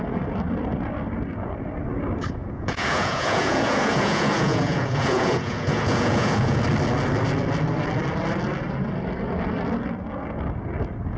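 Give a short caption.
Missile launches: rocket motors roaring as the missiles climb away, a continuous rushing roar whose tone sweeps as it goes.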